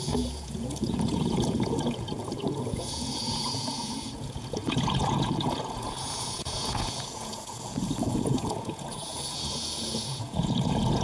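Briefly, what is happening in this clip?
Scuba diver breathing through a regulator underwater, slow and even.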